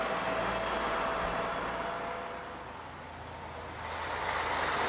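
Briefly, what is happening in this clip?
Buses and traffic running past.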